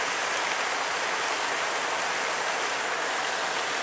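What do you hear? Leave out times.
Pool waterfall ring: a curtain of many thin streams of water pouring down into the pool, a steady splashing hiss.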